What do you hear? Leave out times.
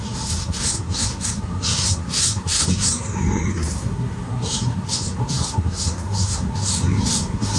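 Damascus steel straight razor scraping through a day's stubble under shaving lather.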